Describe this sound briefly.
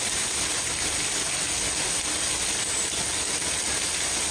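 Steady rushing hiss from a BR Standard Class 4MT tank locomotive taking on water from a water column: water pouring into its tanks, with steam escaping around the engine.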